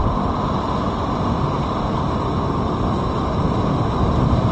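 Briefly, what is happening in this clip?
Steady background noise: a low rumble with hiss and a faint high whine, unchanging and with no distinct events.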